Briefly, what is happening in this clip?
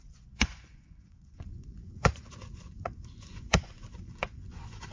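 Wood being chopped.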